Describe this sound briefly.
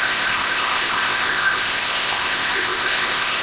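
Makita 850-watt angle grinder with a thin cutting disc slicing through the steel wall of a propane gas bottle, loud and steady.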